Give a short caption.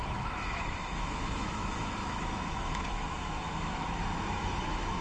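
Go-kart running at racing speed, heard from onboard: a steady whine whose pitch rises and falls as the kart speeds up on the straights and slows for the corners, over a constant low rumble.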